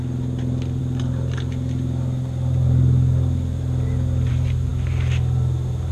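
A steady low droning hum, made up of several steady pitches, with a few faint light ticks over it.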